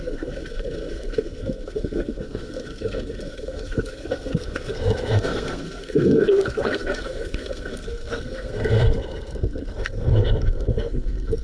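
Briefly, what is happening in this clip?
Muffled underwater noise through a camera in a waterproof housing: a low rush and gurgle of moving water and bubbles, with scattered knocks and thumps.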